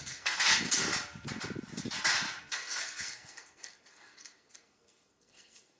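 Thin steel bars scraping and clattering against each other and the square steel tubing as they are slid into place, in rough surges for about three and a half seconds, then dying down.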